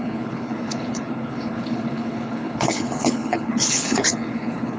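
Small metal padlock and tension wrench being handled: a few faint clicks at first, then a cluster of sharper clicks and a short scrape about two and a half to four seconds in, over a faint steady hum.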